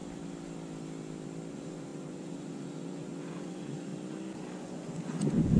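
A distant engine running at a steady pitch with a slight waver. About five seconds in, loud low buffeting on the microphone starts.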